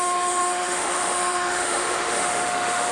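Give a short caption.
Summer cicadas buzzing in a loud, rapidly pulsing chorus.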